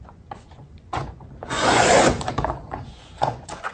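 Sliding-blade paper trimmer cutting the folded edge off a stack of folded paper: one short scraping stroke of the blade carriage along its rail about two seconds in, with a click just before it and a few light taps afterwards.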